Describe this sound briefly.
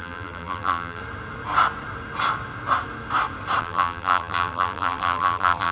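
Sound decoder of a Roco model of the DB class 10 steam locomotive (10 002) playing steam exhaust chuffs over a steady hiss as it gets moving.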